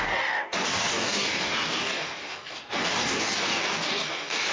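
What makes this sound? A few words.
toy truck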